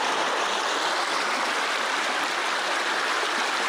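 Loud, steady rush of a swollen, flood-high creek pouring over rocks and a log jam.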